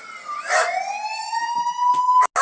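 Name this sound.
siren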